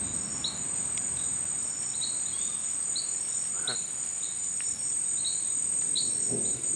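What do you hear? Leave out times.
Thunder rumbling in several rolls.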